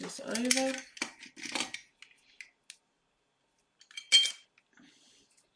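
Small hard plastic diamond-painting supplies being handled on a tabletop: scattered light clicks, then one sharp clattering clink about four seconds in as they are set down.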